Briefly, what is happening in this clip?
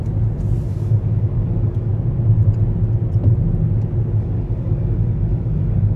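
Car driving, with a steady low drone of engine and road noise and a few faint clicks and ticks.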